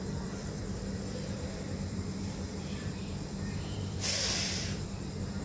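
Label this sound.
ambience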